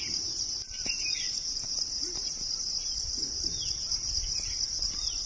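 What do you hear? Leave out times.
Steady, high-pitched chorus of insects, with short falling bird chirps now and then over it.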